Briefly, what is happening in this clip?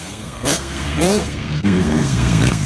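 Motocross bike engines revving hard, the pitch climbing and dropping through gear changes.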